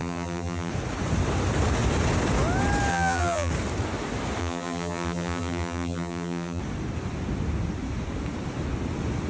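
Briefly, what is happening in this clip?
Heavy ocean surf breaking and washing over rock boulders, with wind buffeting the microphone.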